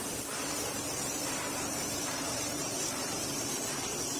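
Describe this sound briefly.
Oil palm frond chopper running at speed while fresh, wet palm fronds are fed in and shredded into fine fodder: a loud, steady whirring and grinding with a faint hum underneath.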